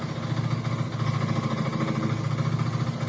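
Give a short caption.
Engine of a 1-ton mini excavator running steadily while the arm and bucket are worked, with a low hum that rises and dips slightly in level.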